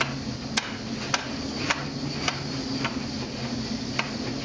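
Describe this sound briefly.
Steady drone of a ship's engine and rushing sea noise, heard from inside the wheelhouse in heavy weather.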